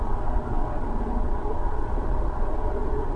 Geophone on snall bridge rails.
Utenos apskritis, Lietuva, 26 October 2020